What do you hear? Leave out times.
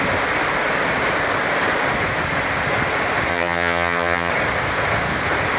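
Steady rush of river water spilling over a low stone weir and churning between boulders.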